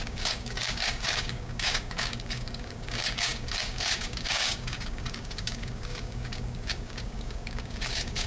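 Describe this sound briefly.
ShengShou 8x8x8 puzzle cube being speedsolved: rapid runs of plastic clicks and clacks as its layers are turned, coming in bursts with short pauses between them.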